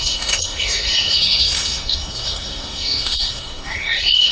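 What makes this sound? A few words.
birds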